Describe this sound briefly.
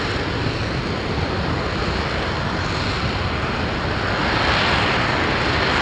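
Aerojet Rocketdyne RS-25 liquid-hydrogen/liquid-oxygen rocket engine running steadily during a static hot-fire test: a loud, continuous rushing noise that swells louder a few times.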